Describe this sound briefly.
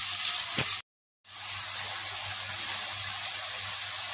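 Besan-coated potato fries deep-frying in hot oil, a steady sizzle.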